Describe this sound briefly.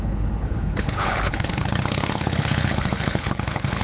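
A 1935 Harley-Davidson VLD's 1200 cc flathead V-twin, just kick-started. It runs with a low rumble.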